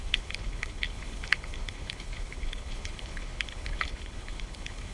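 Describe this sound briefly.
Underwater ambience picked up by a camera below the surface.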